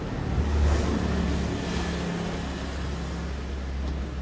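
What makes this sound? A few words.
motor scooter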